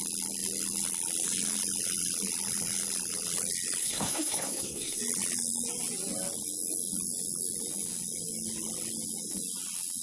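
Electric tattoo machine buzzing steadily while tattooing skin, a continuous electric hum.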